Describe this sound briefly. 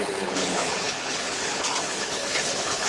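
A train running on the rails: a steady noise of wheels and running gear with a few light knocks from the track.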